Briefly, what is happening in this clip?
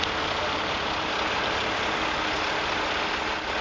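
Heavy diesel lorry engine running as a Volvo tractor unit hauling a railway carriage on a low-loader moves slowly past and manoeuvres, with road traffic noise.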